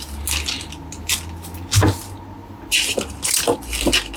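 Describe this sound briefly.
Hands handling a plastic-wrapped figure and accessories in a foam packaging tray: plastic wrap crinkling and scraping against the foam, with a few short knocks.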